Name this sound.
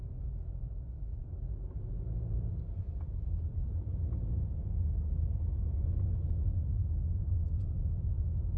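car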